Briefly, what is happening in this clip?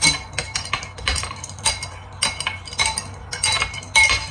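Metal spoon stirring a liquid sauce in a small ceramic bowl, clinking against the bowl's sides. After a quiet start come two single clinks.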